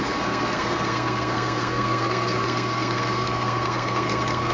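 Benchtop drill press running steadily, a constant motor hum with a thin high whine, while 1/16-inch vent holes are drilled into a vacuum-forming mold.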